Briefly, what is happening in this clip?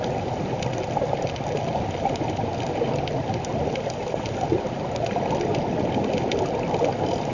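Muffled underwater water noise: a steady low rush of moving seawater, with faint scattered clicks now and then.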